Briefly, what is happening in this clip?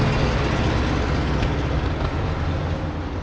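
A 1936 Ford pickup's 221 cubic-inch flathead V8 running as the truck drives past.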